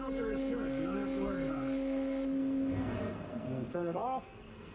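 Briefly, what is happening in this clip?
Electric motor of a printing press's hydraulic pump unit running with a steady, even hum.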